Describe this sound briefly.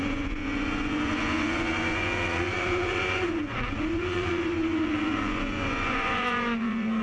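Honda CBR1000RR Fireblade's inline-four engine under load, heard from on the bike at speed.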